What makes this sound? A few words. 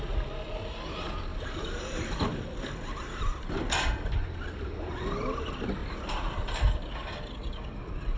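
RC car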